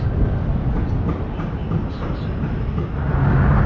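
Outdoor city noise: a steady low rumble of wind on the microphone and road traffic. It grows louder about three seconds in.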